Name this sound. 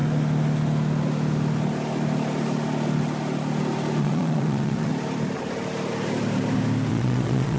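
outboard motor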